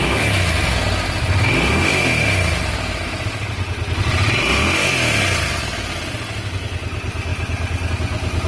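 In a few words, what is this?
motorcycle engine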